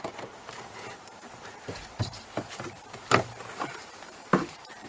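Old cabin air filter being pulled out of its plastic housing behind the glove box: a handful of separate sharp clicks and knocks of the filter frame against the plastic, the loudest about three seconds in, with faint rubbing between.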